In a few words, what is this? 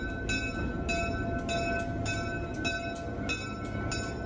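locomotive bell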